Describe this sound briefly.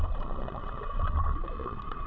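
Underwater gurgling and bubbling picked up by a camera submerged in the sea.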